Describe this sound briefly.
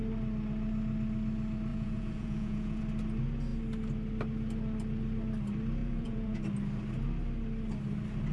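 Tractor's diesel engine running steadily.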